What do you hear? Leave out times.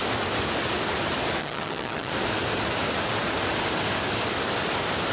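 Small waterfall and rocky mountain stream.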